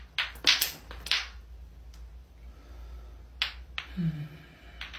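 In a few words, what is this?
clacker toy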